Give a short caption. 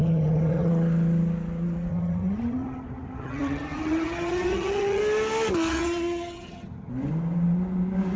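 Porsche 992 GT3 RS naturally aspirated flat-six through a full aftermarket RSR exhaust, accelerating hard with the revs climbing and dropping at each upshift.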